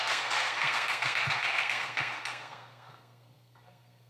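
A congregation applauding, the clapping fading and stopping a little under three seconds in.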